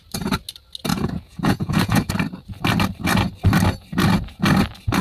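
Channel-lock pliers tightening the PEX fitting on a brass well-tank tee in short turns: the jaws clack and scrape on the fitting about twice a second as they are worked back and forth and re-gripped.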